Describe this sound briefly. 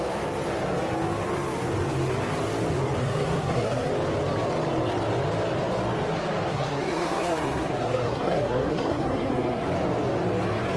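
Several winged dirt-track sprint cars racing, their V8 engines running at high revs, with the engine note rising and falling as the cars go through the turns and down the straights.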